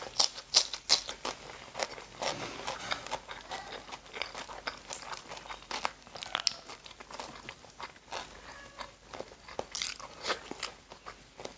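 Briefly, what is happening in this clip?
A person chewing and crunching food.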